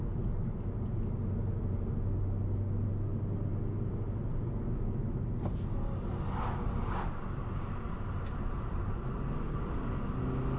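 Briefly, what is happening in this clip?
Cabin sound of an Alfa Romeo Giulietta 1.75 TBi turbocharged four-cylinder at a steady expressway cruise, with tyre and road noise underneath.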